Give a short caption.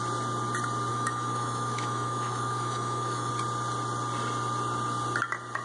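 Steady low hum with a faint constant high tone under it.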